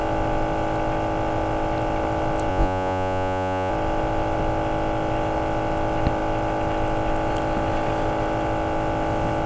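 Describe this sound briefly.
Steady hum of the Trak-It IIIa gas detector's built-in sample pump running, with several fixed tones held throughout, as it draws in clean air to clear its sensors after calibration. A few faint ticks.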